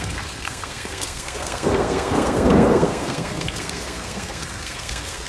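Steady rain falling, with a rumble of thunder that swells about one and a half seconds in and dies away a second later.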